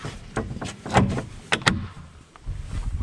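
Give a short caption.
Iron latch on a wooden plank door being worked and the door opened.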